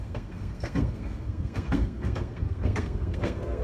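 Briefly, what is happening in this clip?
Riding aboard a moving passenger train: a steady low rumble with wheels clicking over rail joints and a few short, high wheel squeals.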